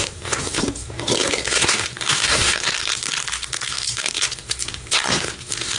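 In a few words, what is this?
plastic bag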